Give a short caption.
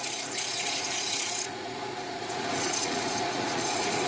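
Wood lathe running steadily while a hand-held turning tool scrapes a spinning pen blank of burgundy acrylic and maple burl in small cuts.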